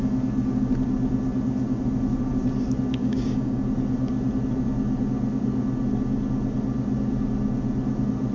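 Steady low hum of background room tone, with a few faint brief clicks.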